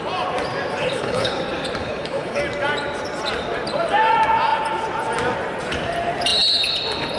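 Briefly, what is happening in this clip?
Basketball being dribbled on a hardwood court, with sneakers squeaking and players' voices in a large hall.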